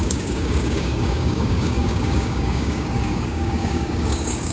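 KAI CC201 diesel-electric locomotive running as it rolls away along the station tracks, a steady, even engine rumble with no sharp events.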